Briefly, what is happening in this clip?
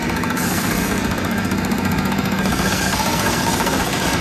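Weitu 300U chain-stitch sewing head on a mattress tape edge machine running steadily as it stitches binding tape onto a quilted mattress edge.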